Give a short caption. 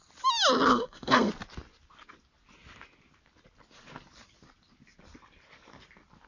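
A young puppy whining.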